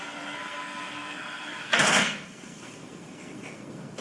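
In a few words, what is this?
wheelchair lift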